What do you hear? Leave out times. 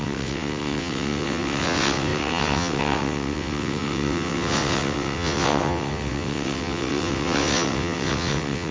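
Container freight train's wagons rolling past.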